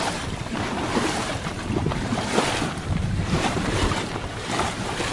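Water rushing and splashing along the hull of a Catalina 22 sailboat under sail, rising and falling in uneven surges.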